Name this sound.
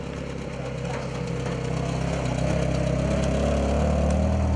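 car engine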